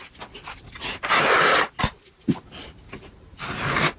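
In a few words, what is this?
putty knife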